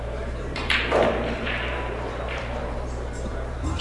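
A pool shot: the cue tip clicks sharply against the cue ball about a second in, quickly followed by the fuller knock of the cue ball striking an object ball (Predator Arcos II balls), then a few faint knocks as the balls roll on.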